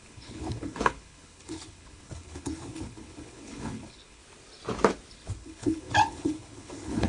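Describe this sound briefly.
Damp towels being pulled by hand out of a front-loading washing machine's drum: irregular rustling and soft knocks against the drum and door seal.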